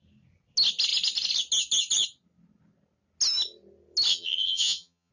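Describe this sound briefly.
Orange-headed thrush (anis merah) singing loudly in bursts of high, rapid whistled phrases, about six of them, with short pauses between.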